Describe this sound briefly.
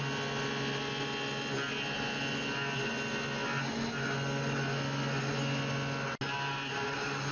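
CNC machining center milling a metal mold core with a long end mill in a shrink-fit holder, a steady whine of spindle and cutting.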